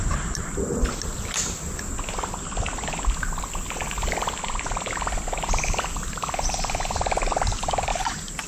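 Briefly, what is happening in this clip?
Knocks, clicks and light water sounds of a fishing kayak and its gear on the water.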